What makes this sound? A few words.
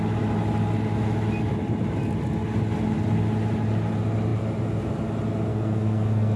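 tractor engine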